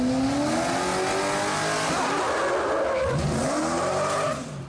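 Fire truck engine running hard as the truck accelerates up the course, rising in pitch, then tyres squealing as it brakes. The loud noise falls away abruptly about four and a half seconds in.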